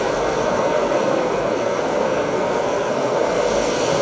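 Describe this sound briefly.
Stormy weather picked up by the camera's microphone.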